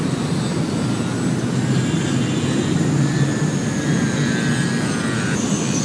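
Electric motor and propeller of a small foam RC flying wing whining faintly overhead, its pitch wavering and shifting down about three-quarters of the way through as it flies by, over a steady low background rumble.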